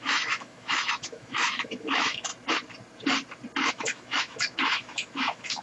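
Close-up chewing of a crisp ice cream cone: a quick run of faint crunches, about three or four a second.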